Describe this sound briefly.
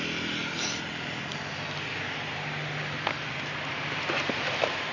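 Road traffic going by: motorbikes and cars on the road.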